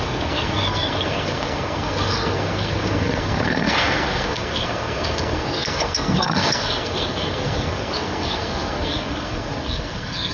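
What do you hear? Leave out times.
Hippos calling from the water.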